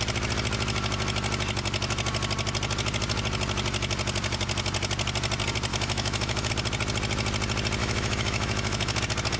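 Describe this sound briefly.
Gehl 4400 skid steer's gasoline engine running steadily while driving, with a slight miss: one cylinder fires only now and then after the engine was flooded, and the operator thinks it may need a new spark plug.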